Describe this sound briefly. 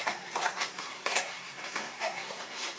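Cardboard box being handled.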